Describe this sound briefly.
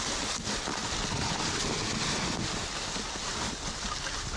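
Riding noise from an e-mountain bike on a trail.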